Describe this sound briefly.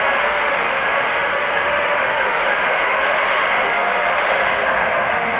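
An English Electric Class 50 diesel-hauled passenger train running away into the distance: a steady rush of wheels on rail with a faint low engine drone, slowly fading. Birds chirp faintly now and then.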